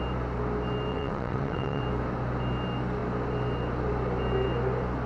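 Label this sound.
reversing alarm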